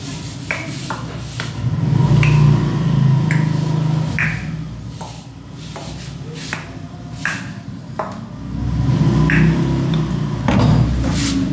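Used engine oil dripping from an automatic scooter's drain hole into a plastic bag. Single drops land with sharp ticks at irregular intervals of about a second as the last of the oil drains out.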